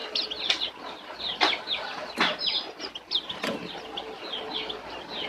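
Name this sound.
white-eye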